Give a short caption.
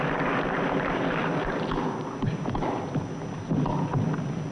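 A tennis rally.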